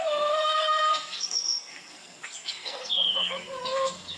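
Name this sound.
chickens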